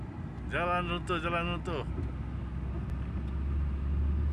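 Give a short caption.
Car running along a wet road, heard from inside the cabin: a steady low engine and tyre noise.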